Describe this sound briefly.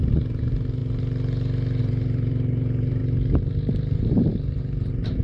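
Quad bike engine running steadily at an even pitch as it drives slowly towing a small trailer.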